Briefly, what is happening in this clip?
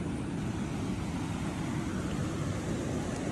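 Steady rushing of stream water close to the microphone, heavy and deep in tone.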